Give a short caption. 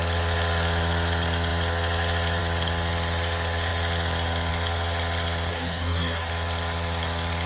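Motorized backpack crop sprayer running with a steady hum as it pumps pesticide mix to the spray wand, slowly fading as it is carried away down the rows.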